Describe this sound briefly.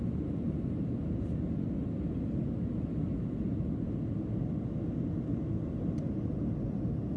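Steady low roar of a Boeing 737's jet engines and rushing air heard inside the passenger cabin during the climb after takeoff, with no change in pitch or level.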